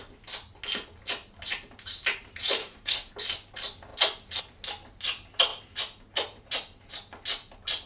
Sound effects > Human sounds and actions
Alien - Cheer 12 (Mouth sounds)
Rode, FR-AV2, individual, applause, Tascam, solo-crowd, weird, XY, experimental, person, indoor, single, alternate, NT5, Alien, original